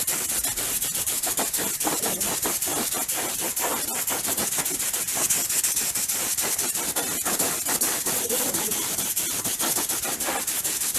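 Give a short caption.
Hand sanding: quick, repeated rubbing strokes of abrasive on a part, fairly faint and continuous.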